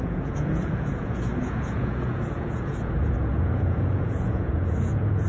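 Steady low rumble of city background noise, with short, irregular hisses of an aerosol spray-paint can being sprayed onto a wall.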